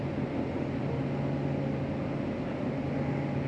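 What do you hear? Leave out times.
Steady machinery hum: a low drone with a couple of higher steady tones over an even wash of noise, unchanging throughout.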